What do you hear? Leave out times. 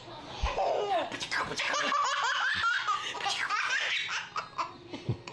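One-year-old baby laughing hard in repeated bursts while being played with.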